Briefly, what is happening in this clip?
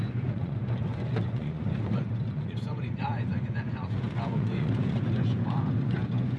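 A vehicle driving at steady speed, heard from inside the cabin: a continuous low engine and road rumble, with faint voices in the car.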